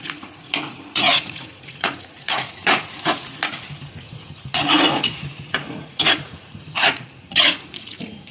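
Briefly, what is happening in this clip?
Metal spatula stirring boiled chickpeas in gravy in a kadhai, in many irregular strokes, scraping and knocking against the pan.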